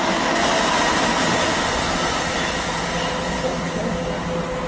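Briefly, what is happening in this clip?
West Midlands Railway Class 730 electric multiple unit passing.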